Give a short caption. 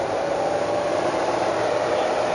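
Classic Range Rover V8 engine held at high revs.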